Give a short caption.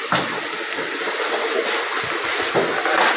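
Flour-coated jiló and sardine fritters sizzling steadily in a pan of very hot frying oil.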